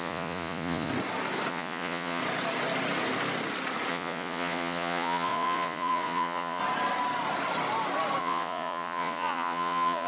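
Motorcycle engine running hard as it circles the wall of a wooden wall-of-death drum, its sound filling the enclosed drum. From about five seconds in, a steady high whistle-like tone runs alongside, and near the end the pitch swoops up and down repeatedly.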